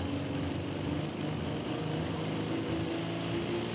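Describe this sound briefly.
Light Limited turbo pulling tractor's 466 cubic inch turbocharged engine at full power pulling a sled.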